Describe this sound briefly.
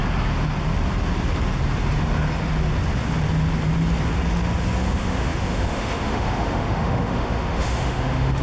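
Marcopolo New G7 intercity coach pulling in.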